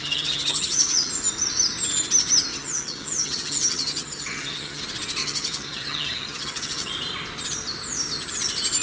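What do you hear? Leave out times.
Small songbirds singing and chirping.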